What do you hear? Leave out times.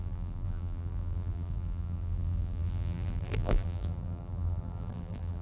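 Golf iron striking a ball off fairway turf: a short rising swish of the downswing.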